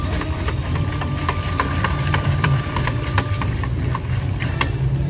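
A metal can of Minwax wood stain being handled and shaken, giving irregular clicks and knocks, over a steady low hum.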